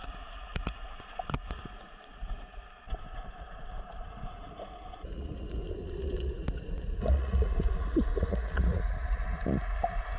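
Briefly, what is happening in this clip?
Muffled underwater sound picked up by a camera in a waterproof housing: rushing water and bubbling with a deep rumble and scattered knocks.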